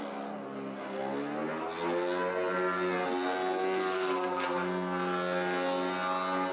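Engine and propeller of a radio-controlled Extra 300 model aerobatic plane in flight: a continuous buzz whose pitch drops just after the start and climbs back up around one and a half seconds in.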